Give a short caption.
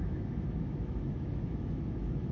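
Steady cabin noise of a jet airliner in cruise: an even, unbroken rushing drone from the engines and the airflow over the fuselage.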